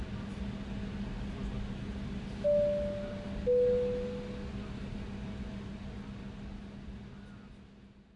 Binaural recording of Embraer 170's landing in Sankt-Petersburg.
recorded with Soundman OKM + Sony D100
sound posted by Katarzyna Trzeciak
Северо-Западный федеральный округ, Россия, 4 September